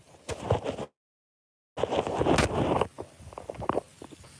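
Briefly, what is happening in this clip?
Rubbing and knocking from a phone being handled close to its microphone.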